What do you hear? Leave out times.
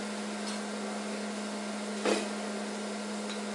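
A few sharp metal clanks of a hibachi chef's spatulas striking the teppanyaki griddle.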